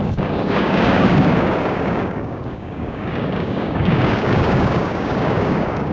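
A snowboard's edge hissing through powder snow, mixed with wind rushing over a pole-mounted action camera's microphone. The noise swells on each turn, loudest about a second in and again about four and a half seconds in.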